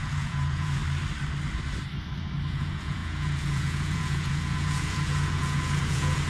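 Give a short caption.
Ventrac compact tractor running steadily under load while its Tough Cut mower deck cuts overgrown grass, a constant engine drone with a noisy wash of cutting sound on top.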